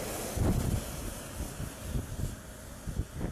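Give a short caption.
Articulated petrol tanker lorry overtaking.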